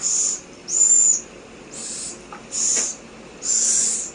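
Scops owl chicks giving a string of short, high hissing calls, about six in all, some with a thin whistle in them.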